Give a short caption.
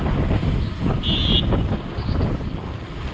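Wind buffeting the microphone of a camera on a moving bicycle, a steady low rumble.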